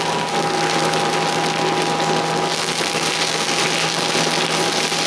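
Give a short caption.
Okonomiyaki with fried noodles sizzling on a hot iron teppan griddle.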